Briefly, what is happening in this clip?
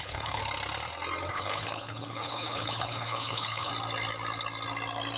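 Ford New Holland 6640 tractor's diesel engine working under load while its front blade pushes a pile of soil.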